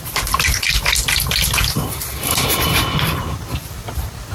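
Small clicks and taps of a paint dropper bottle and a jar being handled and set down on a cutting mat, a quick run of them in the first two seconds and one sharper knock near the end.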